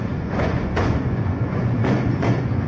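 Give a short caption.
A moving passenger train heard from an open coach doorway.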